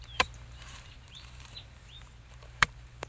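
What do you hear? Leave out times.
A small hand trowel digging into hard, dry cracked mud: scattered sharp knocks.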